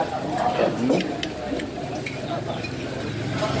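Diners' chatter in a busy eating stall, with a sharp clink about a second in, like a metal spoon against a plate, and a few lighter clicks. A low steady hum comes in from about halfway.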